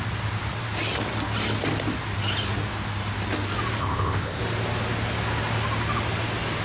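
Rustling and crackling of dry leaves and twigs on a forest floor, a few sharp crunches between about a half and two and a half seconds in, over a steady low hum. Faint high chirps follow later.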